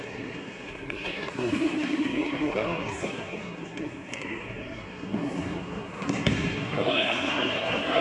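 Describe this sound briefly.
Futsal ball being kicked and bouncing with sharp thuds on a hard sports-hall floor, mixed with players' and onlookers' shouts that echo in the large hall.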